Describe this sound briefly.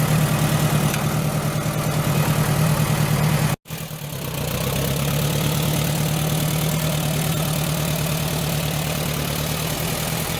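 J I Case 312 tractor's four-cylinder gas engine running steadily.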